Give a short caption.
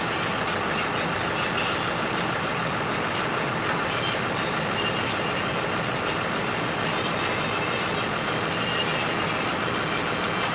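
An engine running steadily at idle: a loud, even drone with no changes.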